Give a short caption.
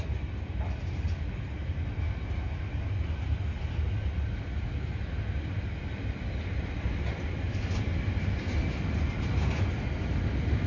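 Freight train of box wagons rolling past, a steady rumble of steel wheels on rail.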